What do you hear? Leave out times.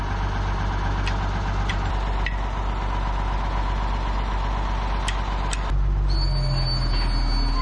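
Ford TW-20 tractor's six-cylinder diesel engine running steadily, its note shifting abruptly a few times.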